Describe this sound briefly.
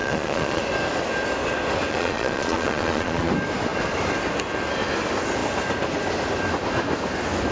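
CN double-stack intermodal freight train's container cars rolling past close by: a steady loud rumble of steel wheels on the rails, with a thin, steady high whine running through it.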